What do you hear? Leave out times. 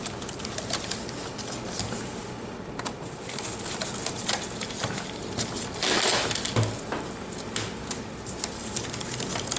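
Small clicks and light taps of a hex screwdriver driving screws into the plastic back cover of a Dell XPS 18 tablet, with hands handling the case.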